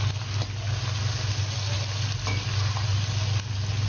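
Potatoes and spice-stuffed baby eggplants sizzling in hot mustard oil in a stainless steel kadai, stirred with a slotted steel spoon that clicks against the pan a few times, over a steady low hum.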